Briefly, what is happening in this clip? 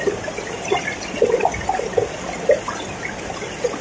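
River water trickling and burbling, with many small scattered plinks and drips.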